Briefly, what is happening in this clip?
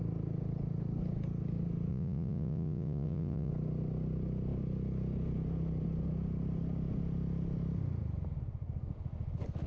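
Honda scooter engine running steadily while being ridden over a dirt road.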